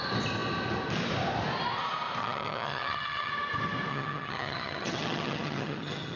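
A volleyball rally in a sports hall: the ball is struck hard a few times with sharp slaps, with players and spectators shouting throughout.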